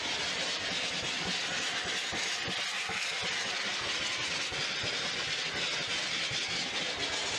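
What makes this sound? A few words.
miniature train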